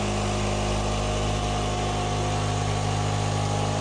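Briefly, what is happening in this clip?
Corded jigsaw with a coarse-toothed blade cutting through the wall of a plastic 55-gallon barrel, its motor running steadily.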